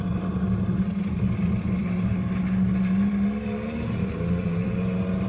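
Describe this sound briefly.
Dune buggy engine running hard off-road.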